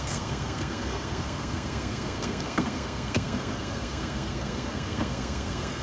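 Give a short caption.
2020 Ford F-150 pickup's engine running, heard as a steady low rumble inside the cab.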